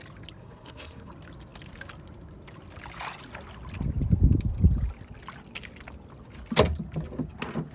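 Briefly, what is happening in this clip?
Water sloshing and trickling against the side of a small outrigger boat as a netted fish trap is handled over the side, with a few sharp knocks of the trap's frame against the hull.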